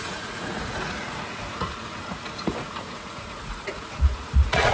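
Okra frying in hot oil in a pot, a steady sizzle with small pops, as it is stirred. A louder clatter near the end.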